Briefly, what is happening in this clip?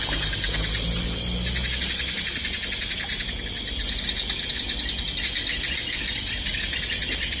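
Night insects chirring in a dense chorus: one steady high-pitched trill.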